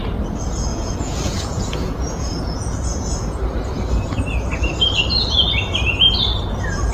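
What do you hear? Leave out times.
Birds singing.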